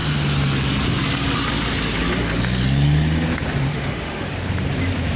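Car engines running close by in street traffic, with one engine revving up as a car pulls away about two and a half seconds in.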